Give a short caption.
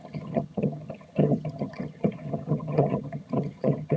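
Kayak paddling: a double-bladed paddle dipping and pulling through choppy water, with irregular splashes and waves slapping against the sit-on-top kayak's hull.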